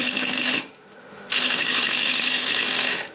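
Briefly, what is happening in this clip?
Bowl gouge cutting a spinning mimosa blank on a Laguna Revo 1836 wood lathe.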